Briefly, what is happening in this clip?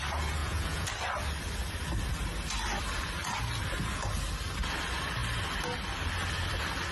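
Beef, bell pepper and lá lốt leaves stir-frying in a nonstick pan: a steady sizzle.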